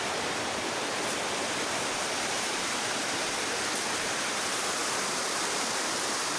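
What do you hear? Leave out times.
Small river cascade rushing over a stepped weir: a loud, steady rush of falling water.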